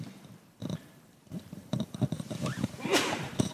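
Low, indistinct murmuring of people conferring quietly near a microphone, in short broken fragments. A louder rustle or breath on the microphone comes about two and a half seconds in.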